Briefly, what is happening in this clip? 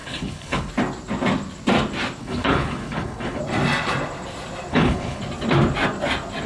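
Irregular clicks and knocks of construction materials being handled and set down.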